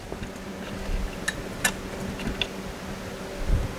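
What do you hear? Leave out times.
A few small metallic clicks and taps as the air horns' bracket and mounting bolt are handled and fitted.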